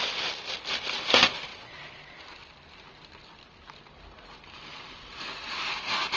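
Thin plastic bag rustling and crinkling as it is pulled off a pot of soil, ending in a sharp crackle about a second in, then faint rustling near the end.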